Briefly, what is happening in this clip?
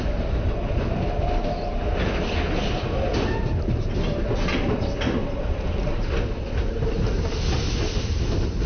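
Matterhorn Bobsleds coaster sled running along its steel track.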